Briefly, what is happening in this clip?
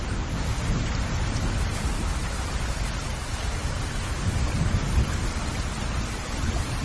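Steady rain falling, a continuous even hiss of drops on leaves and wet ground. Underneath it runs a deep low rumble that swells and fades several times.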